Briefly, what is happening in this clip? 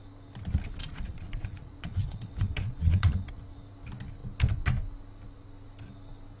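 Computer keyboard and mouse clicks, coming in small clusters of two or three a few times, over a faint steady hum.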